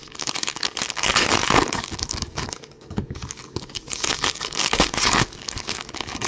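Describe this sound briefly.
2019-20 Panini Revolution basketball trading-card packaging being torn open and crinkled by hand, in irregular bursts of crackling with short pauses between them.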